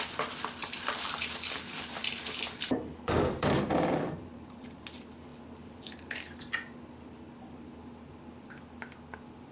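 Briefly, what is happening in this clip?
Dry powdered bird bread mix poured from a paper bag into a glass bowl.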